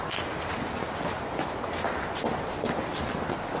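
A person's footsteps while walking: a few soft, uneven steps.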